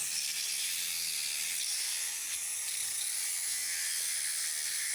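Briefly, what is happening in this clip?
Motorized equine dental float with a small disc grinding a horse's incisors, a steady hissing whir.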